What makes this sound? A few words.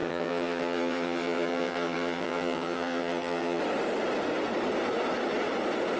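freight train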